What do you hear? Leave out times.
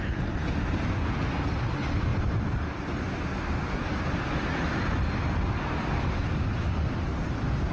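Steady low rumble of a diesel-hauled train moving slowly away through a rail yard, blended with traffic noise.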